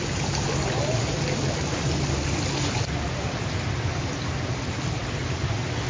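Steady splashing and trickling of garden fountain spouts running into a koi pond. The sound turns duller about two and a half seconds in.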